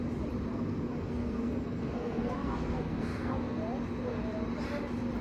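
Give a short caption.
Railway station platform ambience: a steady low hum with faint distant voices and scattered small sounds, and no train passing.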